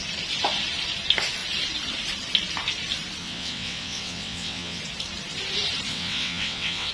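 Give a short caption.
Tofu fritters (perkedel tahu) deep-frying in hot oil in a steel wok: a steady crackling sizzle, with a few sharp clicks now and then.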